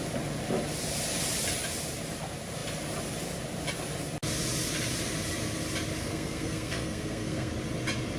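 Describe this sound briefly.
Meat frying with a steady hiss of steam in a large cauldron as it is stirred.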